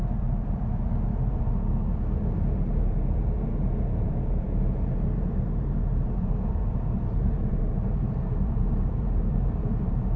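Moving passenger train heard from inside the carriage: a steady low rumble.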